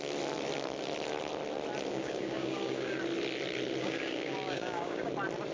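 Grasstrack solo racing motorcycles, several single-cylinder engines running hard at racing speed and blending into one steady, loud drone.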